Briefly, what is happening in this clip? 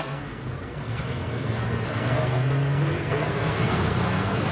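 Modified old Japanese cars with straight-piped exhausts revving and pulling away one after another, the engine note rising and falling again and again.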